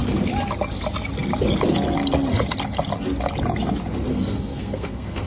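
Coke poured from a large plastic bottle into a stainless-steel jug, gurgling from the bottle neck, with the crackle of the fizz as the cola foams up in the jug.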